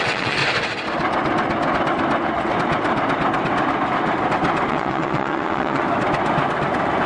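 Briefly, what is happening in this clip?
Case 20-40 tractor's two-cylinder opposed engine running steadily with a busy mechanical clatter.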